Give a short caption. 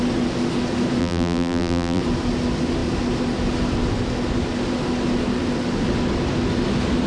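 Loud, steady machinery hum with several held tones.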